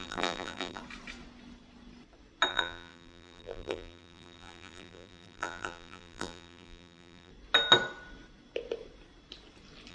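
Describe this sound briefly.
Metal spoon clinking against a small porcelain bowl: a handful of separate sharp clinks, each ringing briefly.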